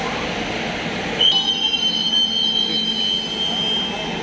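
Passenger train coach rumbling steadily, with a high, steady squeal from the wheels that starts about a second in and stops near the end.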